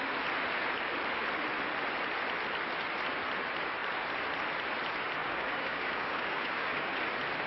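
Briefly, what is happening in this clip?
Audience applauding steadily and heavily, with a few faint voices in the crowd.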